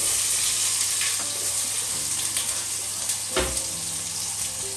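Chopped onion, garlic and ginger sizzling steadily in hot oil in a steel pot, with a single sharp knock about three and a half seconds in.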